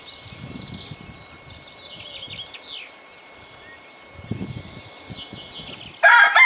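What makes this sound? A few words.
rooster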